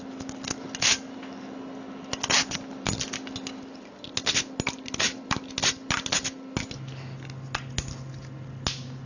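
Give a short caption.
Irregular sharp metallic clinks and clicks, dozens of them spread through the whole stretch: bolts, small metal parts and hand tools knocking and being set down while parts are unbolted from the front of an engine.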